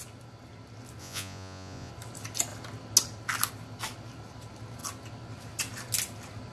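Snow crab leg shells being cracked and snapped apart by hand while eating: a scatter of sharp, irregular clicks.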